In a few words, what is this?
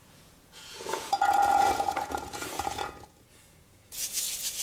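food preparation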